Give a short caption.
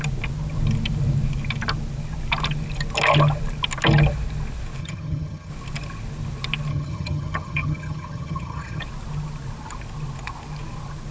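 Water slapping and knocking against the hull of a Mini40 RC trimaran, heard through a camera mounted on the boat.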